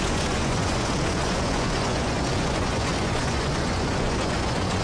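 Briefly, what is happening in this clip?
Great Lakes biplane's engine and propeller in flight, buried in heavy wind rush on the airframe-mounted microphone, loud and steady on the approach.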